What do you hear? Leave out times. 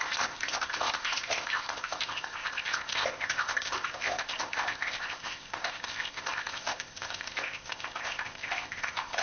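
Basil leaves deep-frying in hot oil in a small pot, a steady sizzle full of quick crackling pops.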